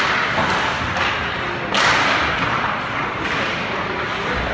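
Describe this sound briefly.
Hockey pucks struck with sticks and hitting goalie pads, boards and net, several sharp knocks at irregular intervals, each echoing in the rink. A steady background hum and hiss runs underneath.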